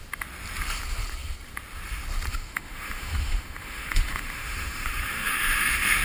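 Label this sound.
skis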